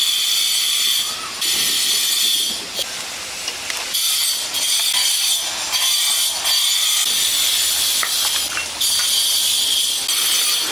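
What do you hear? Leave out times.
Food in a hot pan of oil crackling.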